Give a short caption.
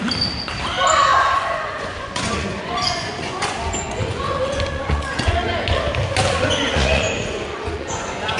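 Badminton rally on a hardwood gym floor: repeated sharp racket strikes on the shuttlecock mixed with footfalls and short high sneaker squeaks, echoing in a large hall.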